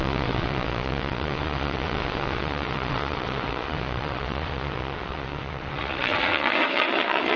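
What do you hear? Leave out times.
F-16 Fighting Falcon jet engine.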